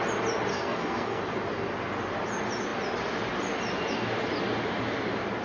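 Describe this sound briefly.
Distant, steady rumble of an approaching EMD WDP 4D diesel locomotive, with a bird repeatedly giving short, high, falling chirps.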